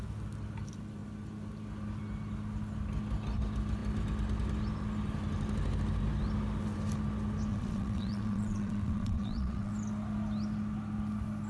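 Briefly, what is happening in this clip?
Steady low drone of a distant motor under a low rumble.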